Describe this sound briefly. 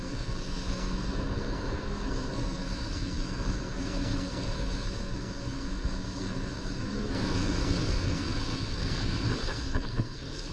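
Solar Super Jet 430 inflatable jet boat's engine running hard under way, its pitch rising and falling a little with the throttle, with river water rushing past the hull.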